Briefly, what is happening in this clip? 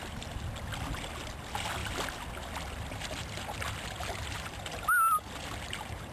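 A single coracle paddle dipping and splashing in river water in irregular strokes, over a steady low rumble.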